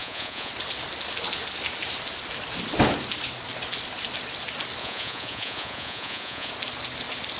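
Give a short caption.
Heavy rain falling steadily, a dense, even hiss of rain on a puddled driveway and grass.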